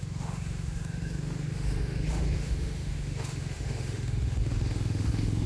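A small engine running with a low, steady rumble that grows somewhat louder over the last couple of seconds.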